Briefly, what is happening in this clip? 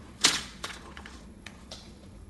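Soft rustling and light ticking of thinly sliced onion being spread by hand over a mesh dehydrator sheet.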